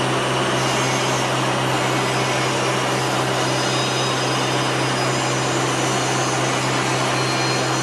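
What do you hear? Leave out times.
Robotic casting grinding and deburring cell running, its motor-driven spindles making a steady, loud machine noise with a constant low hum and a thin high whine.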